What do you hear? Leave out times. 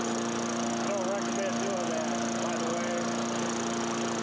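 Craftsman 4.5 hp push mower's single-cylinder engine running.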